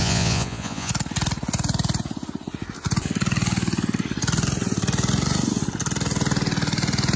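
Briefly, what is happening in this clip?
Small mini bike engine running at changing revs through several short riding clips.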